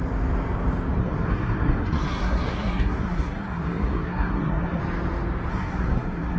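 An engine running steadily: a constant low hum with a steady rumble beneath it.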